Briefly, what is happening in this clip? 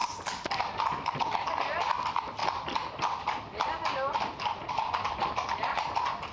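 Hooves of a horse pulling a carriage clip-clopping on a cobblestone street in a steady walking rhythm.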